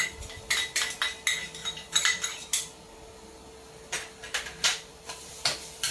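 Metal clinking in a 32 cm stainless steel wok as garlic is tipped in from a small metal bowl and stirred with a metal spatula: a quick run of sharp, ringing clinks for about three seconds, a short pause, then a few more clinks near the end.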